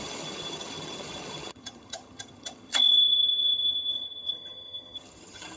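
Toaster oven's timer ringing its bell once at the end of baking, a single bright ding that fades over about two seconds, after a few faint ticks of the winding-down timer.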